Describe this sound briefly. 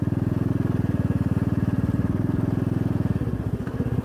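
Motorcycle engine running steadily while riding over a rough dirt track, easing off briefly a few times.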